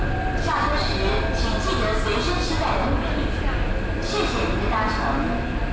Xiaobitan Branch Line (Taipei Metro), Zoom H4n+ Soundman OKM II